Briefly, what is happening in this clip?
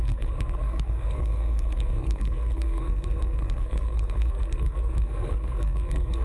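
Road bike riding on a wet asphalt path, heard through a camera clamped to the handlebars: a loud, steady low rumble of wind and road vibration, with scattered short knocks from bumps in the surface.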